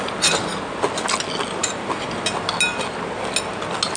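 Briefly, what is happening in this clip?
Spoons clinking and tapping against ceramic bowls and plates as people eat, in short scattered clicks over a steady low hum.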